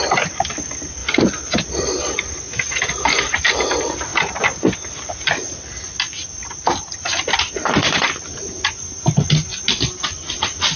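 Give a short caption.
Irregular knocks, scuffs and rustling of a person moving about with a wooden walking stick, with handling noise on the microphone, over a faint steady high whine.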